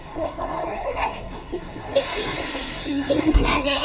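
Children's voices chattering and calling, with a short hiss about two seconds in and a dull thump near the end.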